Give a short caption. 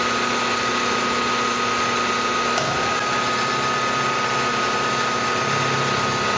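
Milling machine running with an insert face mill cutting across an aluminum block: a steady high whine over even cutting noise.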